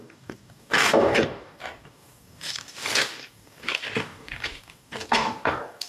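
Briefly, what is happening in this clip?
Metal F-style bar clamps being handled and fitted onto a glued wooden joint: a series of separate knocks and clatters.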